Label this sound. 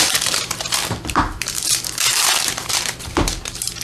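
card pack wrapper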